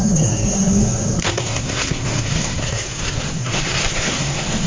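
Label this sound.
bow shot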